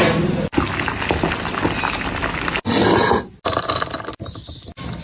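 A run of short kitchen food-prep sounds cut abruptly one into the next. They include water in a pot holding a whole cabbage and, about three and a half seconds in, diced red onion tipped from a small bowl, the pieces pattering into a ceramic bowl.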